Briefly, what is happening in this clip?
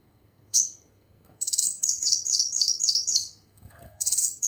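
Female kolibri wulung sunbird singing in repeated bursts of rapid high chirps.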